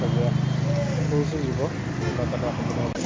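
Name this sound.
voices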